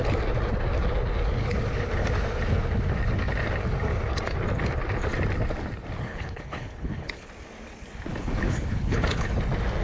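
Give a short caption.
Wind rushing over a GoPro Hero 9's microphone while mountain biking, with a heavy rumble and a few sharp knocks.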